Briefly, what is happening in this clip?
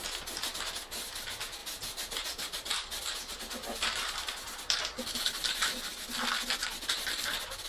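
Aerosol spray-paint can hissing in a run of short bursts.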